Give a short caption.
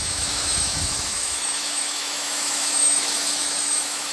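Electric hand mixer running steadily, its twin beaters whisking thin cake batter, with a high motor whine and a low hum. Low rumbles come and go several times as the beaters move through the batter.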